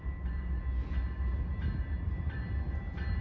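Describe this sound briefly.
Freight train with diesel locomotives approaching and passing close by.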